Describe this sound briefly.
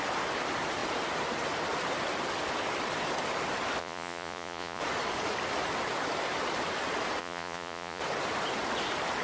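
Steady rushing noise of running water, like a flowing stream, holding an even level throughout.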